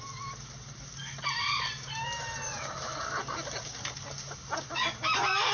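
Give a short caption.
Backyard flock of hens clucking, with roosters crowing.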